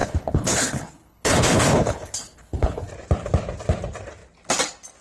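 Rifle-carbine gunfire at close range: fast strings of shots near the start and again about one and a half seconds in, then single shots and quick pairs with short pauses between them.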